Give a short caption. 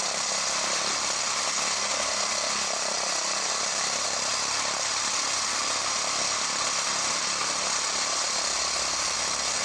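Homemade core drill built from an angle grinder, running steadily as its core bit grinds wet into a concrete slab.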